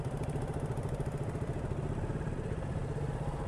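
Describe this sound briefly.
KTM Duke 200 motorcycle's single-cylinder engine running steadily.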